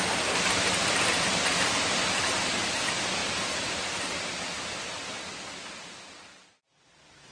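Steady rushing roar of a waterfall plunging into a rock gorge. Over the last few seconds it fades out to a moment of silence, and a quieter rush then fades back in.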